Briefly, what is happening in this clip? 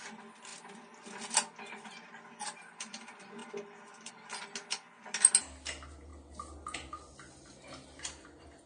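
Light metallic clicks and clinks, scattered and irregular, from a new toilet gate valve being turned by hand onto its threaded wall fitting.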